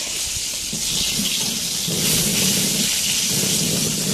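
Water running from a tap in a steady hiss, louder from about two seconds in.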